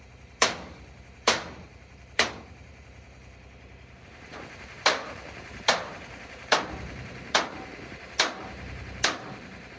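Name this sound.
hammer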